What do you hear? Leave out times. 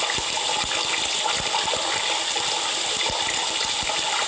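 Water running steadily for about half a minute, an even continuous hiss that starts and stops abruptly.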